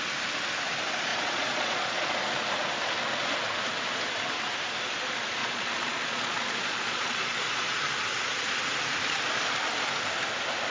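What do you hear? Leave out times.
Several battery-powered Plarail toy trains running together on blue plastic track: the steady, dense mechanical noise of their small motors, gears and wheels.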